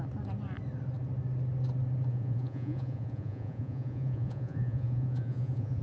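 A steady low mechanical hum, like a motor running nearby, with a few faint clicks over it.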